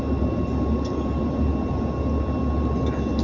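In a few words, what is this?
espresso machine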